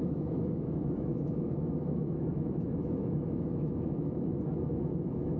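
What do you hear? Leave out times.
Airliner cabin noise in flight: the steady low rush of the jet engines and airflow, heard from inside the cabin.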